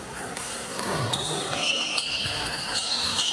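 Table tennis balls clicking off bats and tables in a hall: a few separate hits, not a steady rally. From about a second in, high held tones change pitch in steps.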